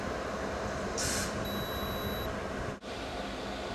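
Steady rumbling background noise, heaviest in the low end, that starts abruptly and breaks off for an instant about three seconds in.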